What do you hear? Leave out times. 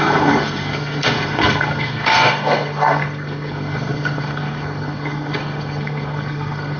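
Chicken pieces simmering in oil and their own juices in an aluminium kadai, nearly done, while a metal spoon stirs and scrapes them.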